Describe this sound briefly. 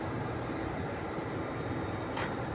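Eurocrane ECH2 electric chain hoist running under pendant control, lowering its hook on the load chain with a steady motor hum.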